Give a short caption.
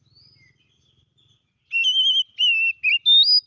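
Oriental magpie-robin singing.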